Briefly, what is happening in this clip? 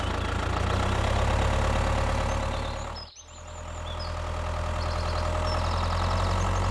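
An engine runs steadily.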